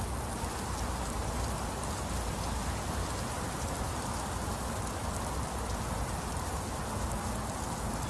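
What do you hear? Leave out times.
Very heavy rain falling steadily.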